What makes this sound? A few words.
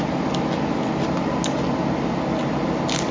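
chewing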